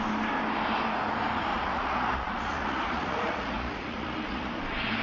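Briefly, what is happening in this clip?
Steady jet-engine noise from airliners taxiing at the airport, mixed with road traffic.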